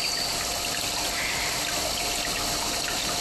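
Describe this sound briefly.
Water pouring and trickling steadily into a garden pond.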